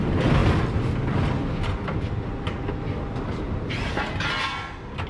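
Rattling and clanking of heavy metal equipment being handled and moved, with many small knocks. Two louder rushing stretches come about half a second in and again about four seconds in.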